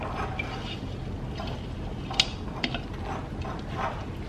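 Broccoli florets tumbling from a bowl into the creamy broth in a slow cooker, soft wet splashes, with two sharp light clicks about half a second apart near the middle.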